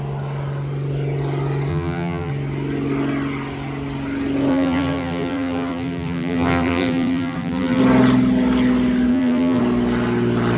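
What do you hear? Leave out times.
Single-engine piston propeller airplane flying overhead.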